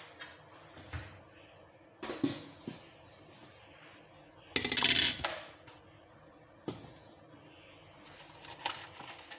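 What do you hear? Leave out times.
Plastic food tubs and a metal spoon handled on a kitchen counter: a series of knocks and clatters as containers are moved and set down, and rustling as seasoning is shaken from a small cardboard box into a tub of marinade.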